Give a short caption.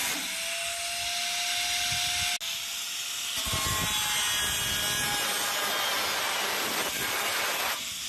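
Electric angle grinder with a cutting disc slicing through the thin sheet metal of a tinplate oil can: a harsh, continuous hissing screech over the motor, with the steady whine of the disc spinning free heard at a few points between stretches of cutting.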